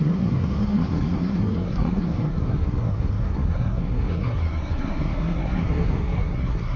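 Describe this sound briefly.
Yamaha Tracer motorcycle engine running on the move.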